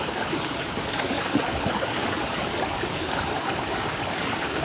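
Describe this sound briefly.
Shallow runoff water flowing steadily through a flooded puddle, a continuous even rush of moving water, fast enough to carry a swimming beaver kit downstream.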